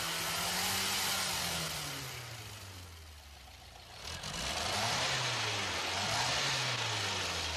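Car petrol engine being revved up and down: one slow rise and fall, a dip back toward idle, then two quicker revs in a row.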